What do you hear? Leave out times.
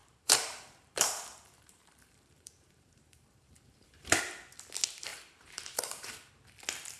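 Hands squishing, stretching and kneading a large glossy glitter slime, giving sticky squelches and sharp pops as trapped air bursts.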